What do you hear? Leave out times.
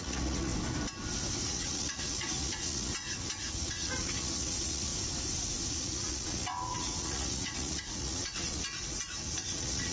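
Flat metal spatula chopping and scraping chopped tomato, onion and chilli on a large hot tawa griddle, with a steady sizzle underneath.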